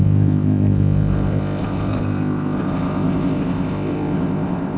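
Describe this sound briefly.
A few faint clicks and a knock.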